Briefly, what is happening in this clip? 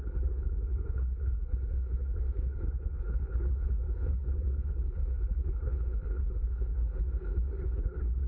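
Steady wind rush over the microphone of a handlebar-mounted camera on a road bike descending at speed: a loud, low, even noise with no letup.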